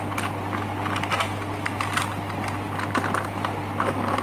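Plastic pieces of a Super Square One (SSQ-1) twisty puzzle clicking and clacking in quick, irregular clicks as its layers are turned by hand.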